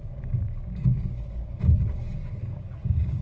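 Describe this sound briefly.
Uneven low rumble aboard an offshore fishing boat at sea.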